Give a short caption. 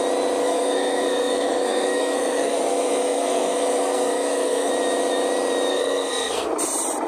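Radio-controlled model Mitsubishi Fuso dump truck with a simulated diesel truck engine sound.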